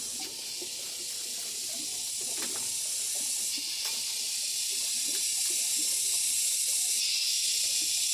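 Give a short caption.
A loud, steady high-pitched hiss that grows louder in a few steps, with faint clicks of split bamboo strips being laid down and set against each other.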